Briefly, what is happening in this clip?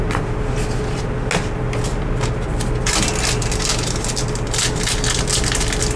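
Trading cards being thumbed through by hand: a couple of sharp clicks.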